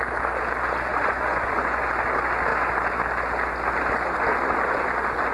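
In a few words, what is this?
audience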